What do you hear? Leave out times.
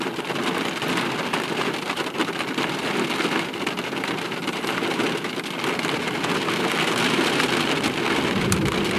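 Steady rain falling on a car.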